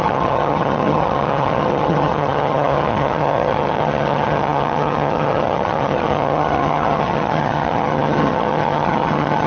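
Inside a JR West 475 series electric train car: a steady hum of several fixed tones over a low rumble, with two soft knocks, one a little over one and a half seconds in and one near the end.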